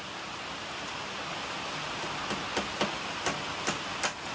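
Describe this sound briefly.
Hammering.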